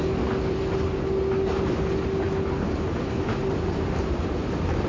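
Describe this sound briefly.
R142A subway car running between stations, heard from inside the car: a steady, loud rumble with a constant hum and a few clicks from the wheels over the rails.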